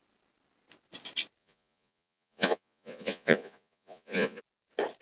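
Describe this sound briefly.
Packing tape on a cardboard box being cut and scraped open: several short bursts of scratching and cutting.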